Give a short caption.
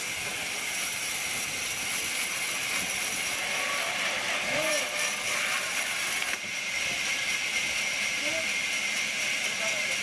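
Sawmill band saw cutting lengthwise through a large log: a steady high whine with a hiss as the blade runs through the wood.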